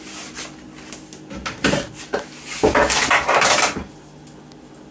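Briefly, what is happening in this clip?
Kitchen worktop clatter: scattered knocks of a knife on a wooden chopping board and of utensils, as kiwis are cut in half.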